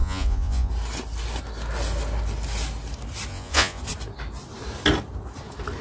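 Paper rustling and sliding as a handmade journal's pages and tags are handled and a page is turned, with two short soft taps in the second half, over a low steady hum.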